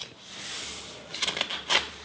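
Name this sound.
book pages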